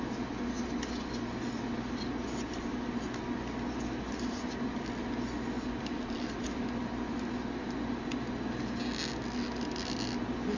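Plastic parts of a transforming toy figure clicking and rubbing faintly as they are handled, a few soft clicks near the end, over a steady background hum.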